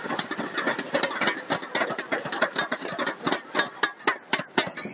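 Arena crowd applauding between points. Near the end the applause thins out to a few sharp, evenly spaced claps, about four a second, before stopping.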